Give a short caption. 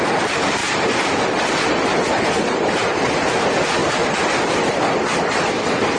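Golf-ball-sized hailstones pelting roofs and the ground in a hailstorm: a loud, steady clatter of countless impacts.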